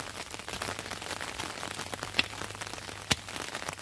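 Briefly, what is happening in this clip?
A mattock chopping into wet, stony soil.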